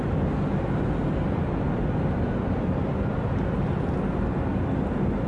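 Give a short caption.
Steady low engine drone from ships on the harbour water, with a few faint tones above it and no breaks or changes.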